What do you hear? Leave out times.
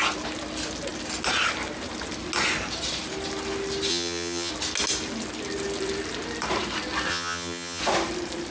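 A spoon scraping and tapping against a skillet as cream sauce is spooned over trout fillets, a dozen or so scattered clicks over a faint, steady sizzle of the simmering sauce. A faint steady hum runs underneath.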